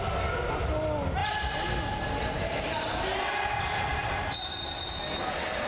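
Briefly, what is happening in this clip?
Basketball game sounds in a large hall: the ball bouncing on the hardwood court and players' shoes giving many short, high squeaks, with voices calling out.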